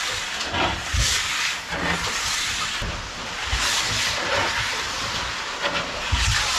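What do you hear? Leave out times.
Plastic squeegee spreading oil across a sapele plywood panel in repeated scraping strokes, with sharp knocks now and then.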